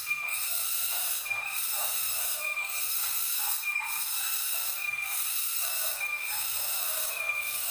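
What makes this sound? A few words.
cicadas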